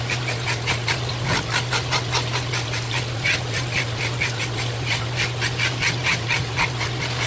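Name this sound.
fish scaling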